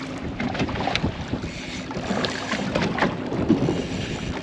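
Wind buffeting the microphone and water slapping against the hull of a small boat, with faint voices in the background.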